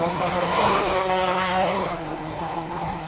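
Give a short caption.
Blade 350 QX quadcopter's motors and propellers buzzing in flight, the pitch wavering as it manoeuvres.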